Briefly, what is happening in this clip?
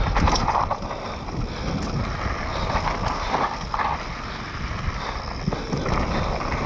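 Mountain bike descending a dry dirt forest trail at speed: knobby tyres rolling and skidding over dirt, roots and leaves, with the bike rattling and knocking irregularly over the bumps.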